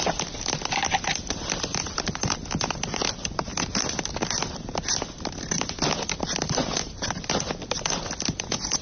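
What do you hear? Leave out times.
Wood campfire crackling.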